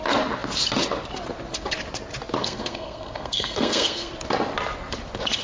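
Tennis rally on a hard court: sharp racket strikes on the ball and ball bounces, about one every second, with short high squeaks mixed in.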